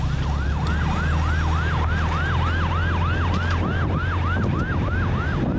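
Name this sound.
siren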